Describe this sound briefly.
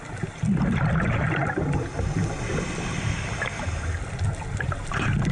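Scuba diver's exhaled bubbles from the regulator, heard underwater.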